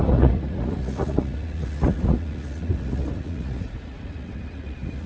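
Motorcycle riding at low speed, its engine running as a steady low rumble, with wind buffeting the microphone in short gusts several times.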